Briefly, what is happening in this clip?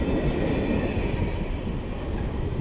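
Freight wagons of a pulp train rolling past at close range: steady rumble of steel wheels on rail, with wheel squeal and repeated clicking over the rail joints.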